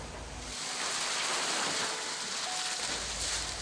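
Seawater rushing and splashing out of a hauled trawl net as the catch is emptied onto the deck: a steady hiss that swells for about two seconds. A low drone from the fishing boat's engine is heard at the start and again from about three seconds in.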